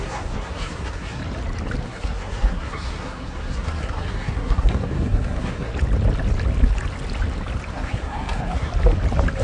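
Rushing floodwater, with a fluctuating deep rumble of wind buffeting the microphone.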